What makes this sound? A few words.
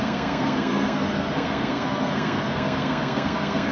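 hand dryer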